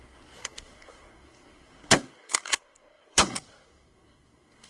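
Several shotgun blasts in quick succession, the two loudest about two and a half and nearly three and a half seconds in, with a fainter crack about half a second in and two quicker lighter ones between.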